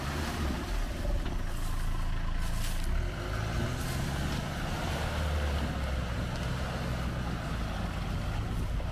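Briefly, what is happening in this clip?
A UAZ off-roader's engine revving up and down under heavy load while its 36-inch tractor tyres churn in deep mud and water, the vehicle bogged in the swamp.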